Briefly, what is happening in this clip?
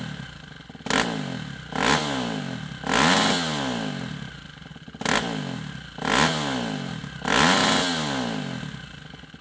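Gas Gas EC 350F's single-cylinder four-stroke engine revved through a Dominator MX exhaust in sharp throttle blips, the revs falling back after each.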